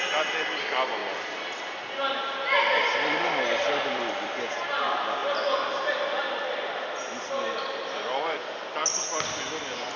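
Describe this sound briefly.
Basketball game in a sports hall.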